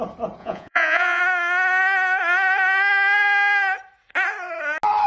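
Siberian husky howling: one long, steady call of about three seconds, then a shorter second call.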